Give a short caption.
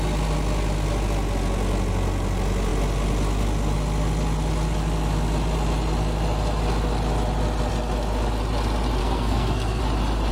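Tractor's diesel engine running steadily under load as it pulls and drives a super seeder working the soil.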